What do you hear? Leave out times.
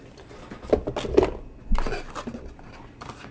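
Cards and plastic card holders being handled on a table: scattered small clicks, taps and brief rustles as cards are slid into thick top loaders.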